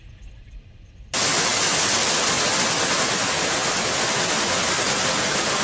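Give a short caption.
Automatic car wash tunnel: first a low, muffled rumble.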